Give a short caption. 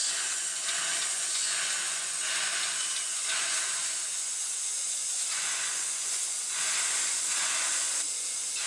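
Narrow-gauge train of open-sided carriages rolling past, wheels clattering with a thin steady squeal.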